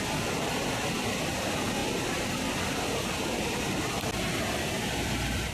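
Steady outdoor noise, an even hiss with no voices, with one faint click about three and a half seconds in.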